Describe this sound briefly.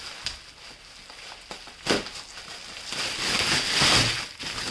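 Wrapping material being handled and crumpled, crinkling in bouts, with several sharp knocks.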